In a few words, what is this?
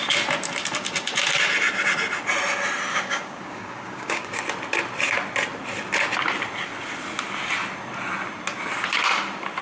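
knife chopping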